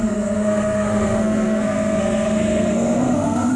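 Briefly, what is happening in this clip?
The brushless motors and propellers of a 5-inch FPV freestyle quadcopter, heard from its onboard camera, whining.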